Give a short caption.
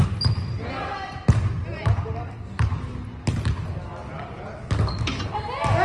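Volleyball rally in a gym: the ball thumping off players' arms and hands, with scattered shouts and calls from the players, all echoing in the large hall.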